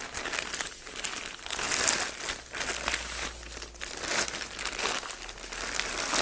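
Plastic potato grow sack crinkling and rustling irregularly as hands grip it and roll it down.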